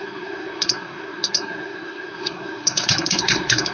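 Computer keyboard typing: a few scattered clicks, then a quick run of keystrokes about three seconds in as a search word is typed.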